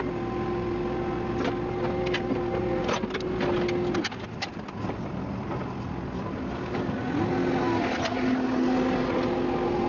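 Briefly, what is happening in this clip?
Backhoe loader's diesel engine and hydraulics running under load, heard from inside the cab.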